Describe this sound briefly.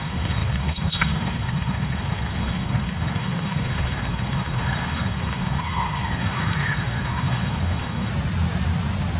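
Outdoor background.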